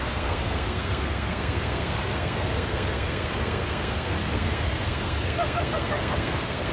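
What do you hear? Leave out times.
Steady rushing noise, like flowing water.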